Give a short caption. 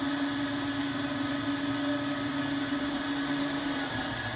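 Coil winding machine (Maxima S-Plus S2120) winding copper wire onto a cooler pump coil bobbin, its spindle motor running steadily with a constant tone.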